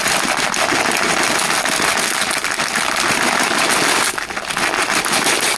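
Crispy fried onion flakes shaken from a plastic bag into a metal pot of dried vegetable flakes: a dense crackle of crinkling plastic and dry flakes falling, with a short lull a little past halfway.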